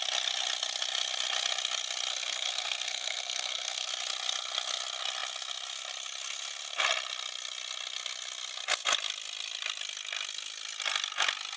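Vintage tractor engine running steadily under load while pulling a plough through the soil, drawing closer. Several loud blasts of noise come near the end.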